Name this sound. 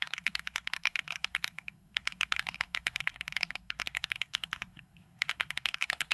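mechanical keyboard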